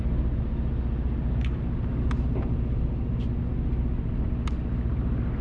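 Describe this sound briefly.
A boat's motor running with a steady, unchanging low hum, plus a few short faint clicks.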